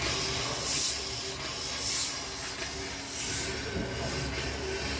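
A 40-horsepower DC motor running, its carbon brushes rubbing on the spinning commutator: a steady hiss and hum with a faint steady tone, the hiss swelling every second or so.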